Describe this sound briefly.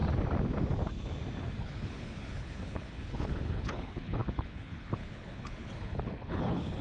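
Wind buffeting the microphone over the low, steady running of the bucket truck's engine.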